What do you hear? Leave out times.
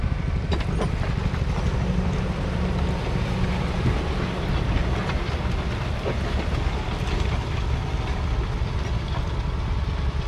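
John Deere 6215R tractor's 6.8-litre six-cylinder diesel engine running steadily.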